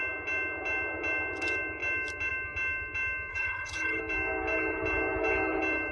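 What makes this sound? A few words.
crossing bell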